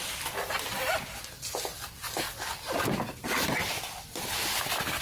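Handling noise: a slippery fabric pouch holding a multimeter rustling and scraping against a cardboard box as it is pushed in, with a few soft knocks, loudest about three seconds in.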